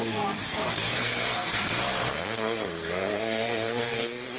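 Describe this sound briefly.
Motocross bike engine revving and easing off as it rides over the rough track, its pitch rising and falling with the throttle.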